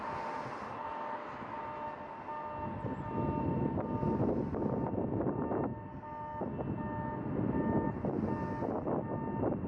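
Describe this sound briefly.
Boeing 767 jet on final approach.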